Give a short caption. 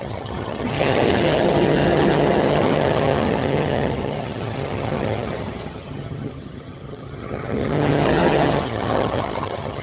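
Sea waves breaking on the shore.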